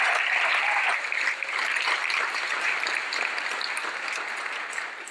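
Audience applauding, loudest at first and fading away gradually over the few seconds.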